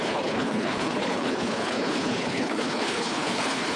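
Kalka–Shimla narrow-gauge toy train running, heard from on board: a steady rumble of the carriage with the clatter of wheels on the rails.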